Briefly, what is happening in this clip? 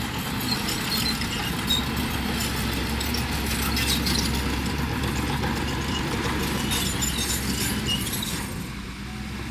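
Bulldozer's diesel engine running steadily under load, with scattered light metallic clinks.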